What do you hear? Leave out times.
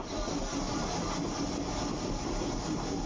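Ex-Hammond Lumber 2-8-2 saddle-tank steam locomotive No. 17 heard right beside its driving wheels while under way.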